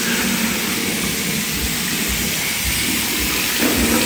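Water running steadily from a washbasin tap onto hands being washed under it.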